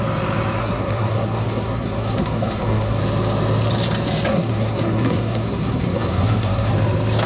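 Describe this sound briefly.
JCB 3DX backhoe loader's diesel engine running steadily under load while the backhoe digs and dumps earth. A few sharp knocks come from the bucket and falling soil and stones.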